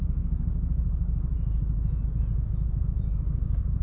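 Steady low rumble of a fishing boat underway, fluttering rapidly at an even level.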